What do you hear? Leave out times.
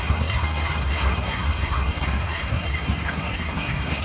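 Union Pacific freight train passing close by.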